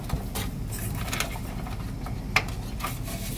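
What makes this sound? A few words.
graphics card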